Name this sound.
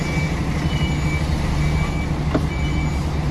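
reversing alarm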